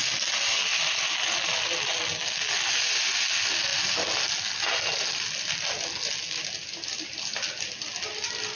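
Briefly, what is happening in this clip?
Chakuli batter sizzling on a hot iron tawa, a steady hiss that fades as the pancake cooks.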